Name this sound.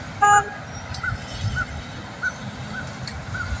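street ambience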